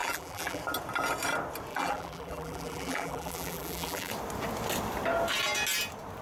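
Pieces of steel angle iron clinking and clanking against each other and the cast-iron angle shear as they are handled and set into its blade opening: a dozen or so short ringing metal knocks, stopping about a second before the end.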